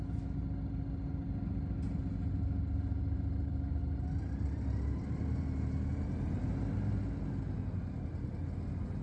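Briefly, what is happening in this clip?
Ride noise of a moving city bus heard from inside the passenger cabin: a steady engine and drivetrain drone with road noise.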